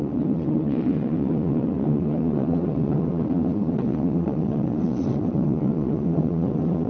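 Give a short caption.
Steady low rumble of a metro station.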